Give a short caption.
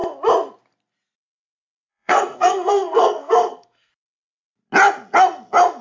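A Labrador retriever barking loudly in six bursts of one to six quick barks each.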